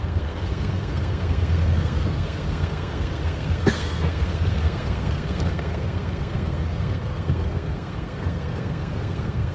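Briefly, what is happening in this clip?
Heavy rain pattering on a car's body and windshield, heard from inside the moving car's cabin over a steady low rumble of engine and road noise.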